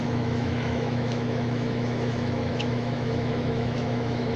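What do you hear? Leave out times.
Steady electrical hum with a low buzz, with a few faint clicks as a thin blade pries along the plastic edge of a phone.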